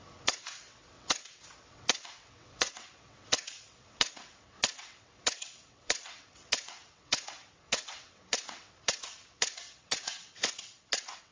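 SOCOM Gear M9 green-gas airsoft pistol firing a string of single shots, each a sharp pop, about one and a half a second at first and quickening to about two a second near the end.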